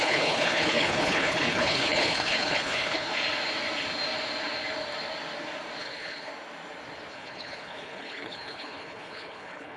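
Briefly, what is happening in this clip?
Passenger train hauled by an SBB Re 421 electric locomotive passing by: a steady rush and rumble of wheels on rail.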